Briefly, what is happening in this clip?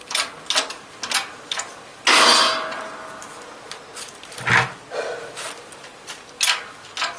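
A 12-ton hand-pumped hydraulic shop press clicking with each pump stroke as it forces a press-fit wrist pin out of a small-block Chevy piston and connecting rod.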